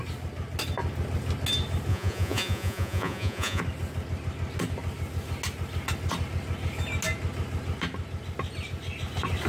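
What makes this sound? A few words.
meat cleaver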